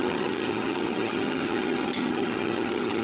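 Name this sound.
hammer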